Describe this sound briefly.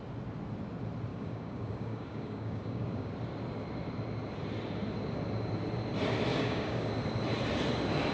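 Stadler metro train pulling into the station.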